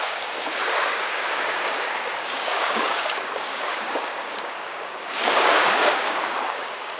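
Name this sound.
sea waves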